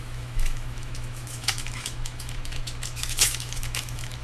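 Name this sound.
foil wrapper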